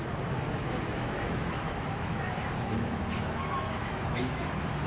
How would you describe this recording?
in the Park, Aircraft flying through, Near Market, Someone singing, Traffic Sound, Sony Hi-MD MZ-RH1 +Sony ECM-MS907